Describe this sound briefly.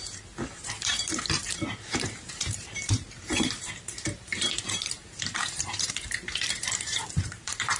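Hand kneading raw chicken pieces in a glass bowl, working in a melted-butter, pepper and salt marinade: faint, irregular wet squelches and smacks.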